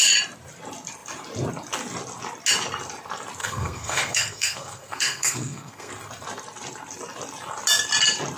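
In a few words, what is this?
kitchen utensils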